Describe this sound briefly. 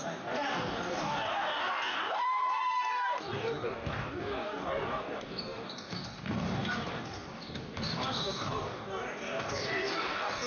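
Indoor basketball game: a ball bouncing on a hardwood gym floor amid indistinct voices of players and onlookers, all echoing in the large hall.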